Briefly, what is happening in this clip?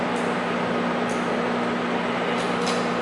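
Steady mechanical hum from the motor drive of a coil-winding rig turning a large Tesla coil secondary, with a couple of low steady tones and faint scattered ticks.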